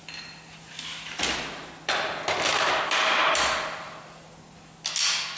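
Metal clunks and clicks of a quick-release hub-motor wheel being fitted onto a folding electric wheelchair's frame and its mount: several sharp knocks close together between about one and a half and four seconds in, then one more about five seconds in.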